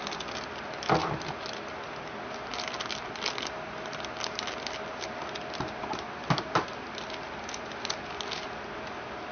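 Unboxing packaging and accessories being handled: crinkling with scattered small clicks and a few louder knocks.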